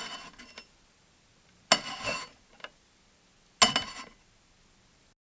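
Glass wine bottles clinking in a rack: three ringing clinks about two seconds apart, with a faint tick between the last two.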